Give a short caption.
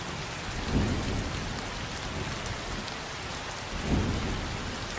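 Heavy rain falling steadily in a thunderstorm.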